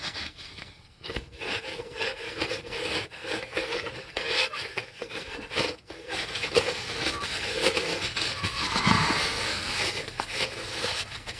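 Cloth shop rag rubbing and rustling over a polished steel crankshaft rod journal, wiping it down, with irregular scratchy handling noises close to the microphone.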